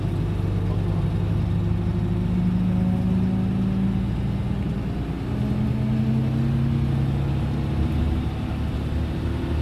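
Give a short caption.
Leyland National Mark 1 single-deck bus's diesel engine heard from inside the saloon while the bus is under way.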